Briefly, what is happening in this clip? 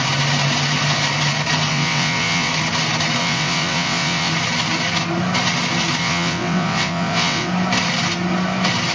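Countertop blender's electric motor running steadily, churning milk, eggs and softened butter into a frothy liquid.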